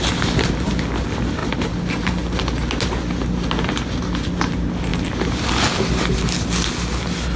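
Rustling and crinkling of coat fabric being handled and rummaged through, with scattered light clicks and taps.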